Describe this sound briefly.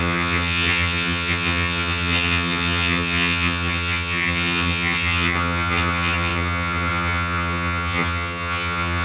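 Wind rushing over a helmet camera's microphone and the steady roar of downhill skateboard wheels rolling on asphalt at speed.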